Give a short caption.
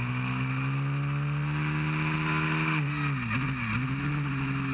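190cc pit bike engine, heard close up from on board, revving up and down in pitch as it accelerates and slows through the corners.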